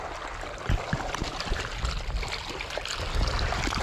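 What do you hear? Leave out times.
Reservoir water splashing and trickling close by.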